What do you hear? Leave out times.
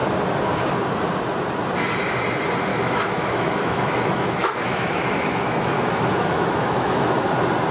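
ED75 electric locomotive standing with its cooling blowers running: a steady, loud whir heard right beside its louvred side.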